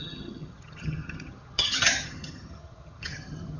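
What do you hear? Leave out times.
A metal spoon clinking against a ceramic bowl as it scoops through thick jackfruit curry: a handful of short, sharp clinks at irregular intervals.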